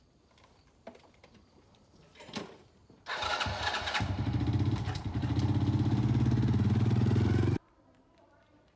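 Small underbone motorbike starting up about three seconds in, then running with its engine note growing steadily louder until it cuts off suddenly near the end.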